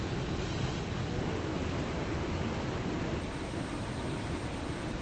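Steady rushing roar of a waterfall cascading over rocks into a pool.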